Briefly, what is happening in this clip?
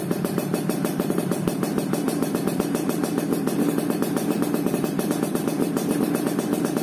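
Yamaha RX two-stroke single-cylinder motorcycle engine running through an aftermarket 'lobster' expansion-chamber exhaust, giving a rapid, even exhaust beat.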